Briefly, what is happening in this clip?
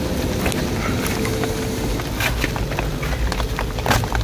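Footsteps on bare earth as someone walks down into a dugout, with handling rumble and scattered light ticks of rain falling.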